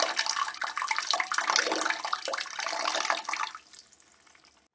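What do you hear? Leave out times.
A man urinating into a toilet bowl: a steady splashing stream of urine into water that tails off and stops.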